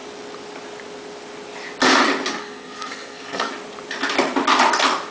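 A baby's hands banging on the plastic tray of a high chair: one sharp, loud bang about two seconds in, then a quick run of taps and clatter near the end.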